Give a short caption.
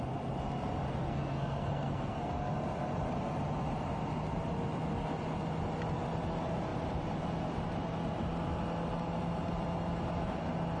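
Honda CB650F inline-four engine running at steady cruising revs on the move, over road and wind noise.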